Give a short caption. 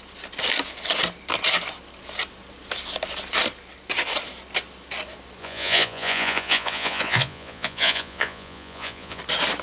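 Clear plastic box and moulded blister tray being opened and handled, crackling and crinkling.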